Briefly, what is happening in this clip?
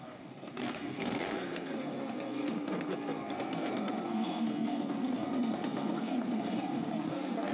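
Off-road motorcycle engine revving up and down over and over while the bike is worked over a tyre obstacle, with crowd voices and shouting throughout.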